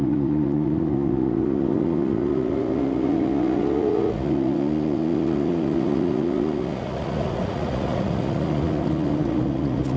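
Volkswagen Golf GTI Edition 35's turbocharged four-cylinder engine heard from inside the cabin under hard acceleration: it climbs steadily in pitch, drops sharply at an upshift about halfway through, holds, then eases off about six and a half seconds in.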